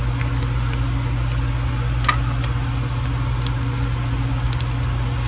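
A few faint clicks of plastic as action-figure arms are pushed into the torso, over a steady low hum.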